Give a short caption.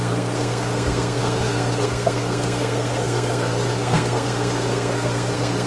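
Aquarium filter pump running steadily: a constant low hum with water trickling and splashing over it, and two brief knocks.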